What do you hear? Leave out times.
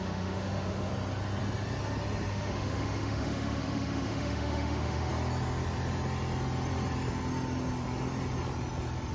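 Kawasaki Brute Force ATV engine running while riding, its note rising and falling as the throttle is opened and eased.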